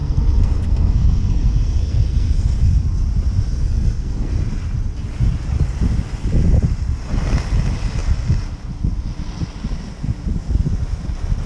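Wind buffeting the microphone of a camera riding on a double chairlift, a steady low rumble. The noise swells briefly around the middle as the chair passes a lift tower, and a single short knock comes near the end.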